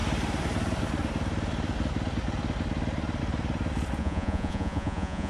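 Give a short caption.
Motorcycle being ridden, its engine running under way with heavy wind rush on the microphone.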